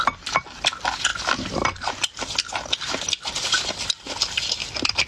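Close-miked wet eating sounds: chewing and slurping soft beef bone marrow, with many irregular smacks and clicks, and a metal spoon scraping inside the marrow bone.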